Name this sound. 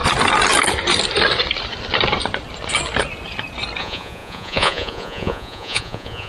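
campfire kindling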